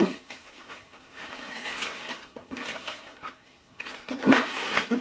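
Clear plastic packaging bag crinkling and rustling in several bursts as accessories and paper are pulled out of it, loudest about four to five seconds in.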